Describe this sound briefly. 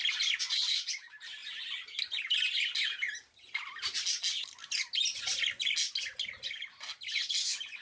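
Pet budgerigars chattering and squawking in a near-continuous stream of warbles and chirps.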